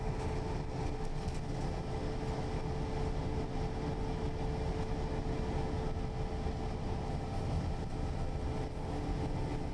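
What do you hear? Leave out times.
Scania K340 coach under way, heard from inside the cabin: a steady low rumble of diesel engine and road noise with a constant whine running through it.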